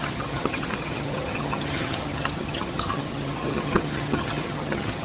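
Close-miked chewing of a mouthful of baked bone marrow, with scattered small mouth clicks and one slightly louder click about three and a half seconds in.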